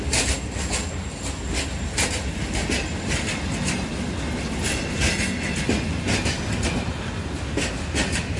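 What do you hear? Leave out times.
A freight train of open coal wagons rolls past, its wheels clicking and clattering over the rail joints over a steady low rumble.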